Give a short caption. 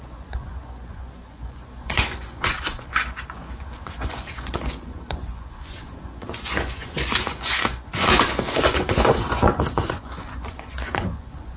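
Album packaging being opened by hand: wrapping tearing and crinkling in irregular bursts, with clicks and rustles of handling.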